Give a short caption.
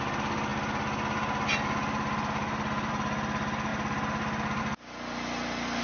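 The gasoline engine of a Wood-Mizer LX55 portable band sawmill running steadily just after starting.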